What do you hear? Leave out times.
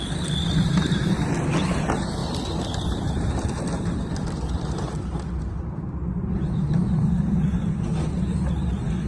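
ARRMA Mojave 4S RC desert truck's brushless electric motor whining, its pitch rising and falling again and again with the throttle as the truck slides across loose dirt.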